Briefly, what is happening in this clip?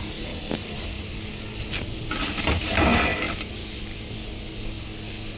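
Breaded chicken fries sizzling in shallow oil in a frying pan.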